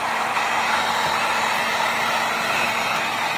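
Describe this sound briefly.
Wagner electric heat gun running steadily: an even blowing rush over a low motor hum, aimed at mink-oiled leather boots to melt the oil into the leather.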